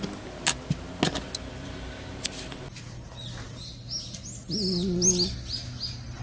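A few sharp clicks of a barbed felting needle stabbing into wool. Then a sleeping tabby cat snores once, about four and a half seconds in, for under a second, while a series of short bird chirps sounds behind it.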